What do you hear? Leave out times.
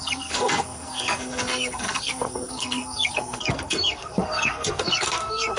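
Chickens clucking and chicks peeping in many short high chirps.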